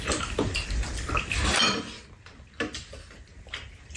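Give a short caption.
Metal spoons clinking and scraping against ceramic bowls as two people eat.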